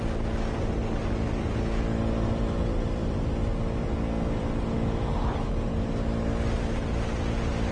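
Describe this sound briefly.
KTM Duke 200 single-cylinder motorcycle engine running at a steady cruising speed, its pitch holding constant, under a steady rush of wind and road noise.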